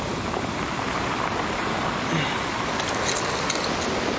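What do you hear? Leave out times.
Surf washing in and out over a pebble-and-cobble beach, a steady rushing wash, with wind buffeting the microphone.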